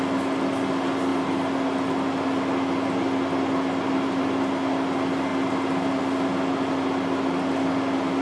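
Steady hum and hiss of room tone with one strong constant low tone, and a few faint ticks in the first second or so.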